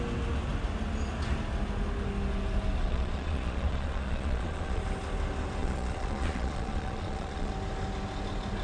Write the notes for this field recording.
The recording of the ambient with machine sounds at the turntable. Near the Bohdalec and the railway crossing Depo Vršovice.